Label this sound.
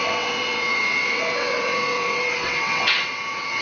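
vacuum cleaner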